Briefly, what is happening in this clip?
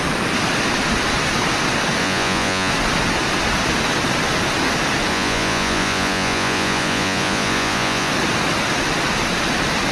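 Steady rush of water from the Brooks River and falls, an even, unchanging noise with no distinct splashes.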